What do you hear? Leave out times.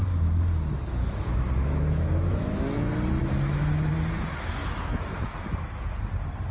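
A line of cars, mostly BMWs, driving past one after another, engines rising in pitch as each accelerates by, over tyre rumble.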